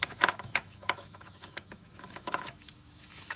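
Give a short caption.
Handling noise from a mesh drawstring gear bag being unclipped from its tether and moved about on a kayak seat: scattered clicks of the clip and rustling of the mesh.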